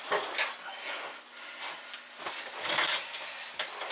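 A few knocks and clatters of metal parts and tools being handled on a workbench, the loudest about three seconds in.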